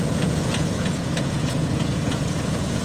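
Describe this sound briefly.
Combine harvester running steadily while its header reel and auger cut and feed rice straw.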